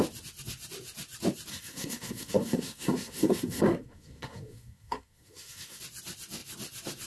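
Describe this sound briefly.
A long wooden rolling pin rolling thin sheets of baklava dough by hand on a floured wooden table: a rubbing swish in repeated strokes.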